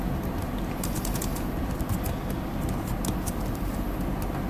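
Computer keyboard typing: clusters of quick key clicks, mostly about a second in and again near the end, over a steady background hiss and low hum.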